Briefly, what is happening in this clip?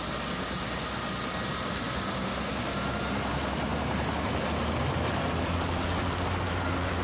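Steady whir of radio-controlled models' electric motors.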